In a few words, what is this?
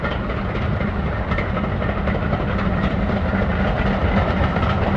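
steam locomotive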